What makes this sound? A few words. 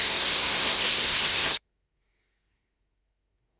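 scroll saw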